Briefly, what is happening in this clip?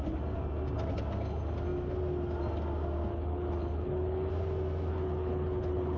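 John Deere 675B skid steer engine running steadily: a constant low rumble with a steady hum above it.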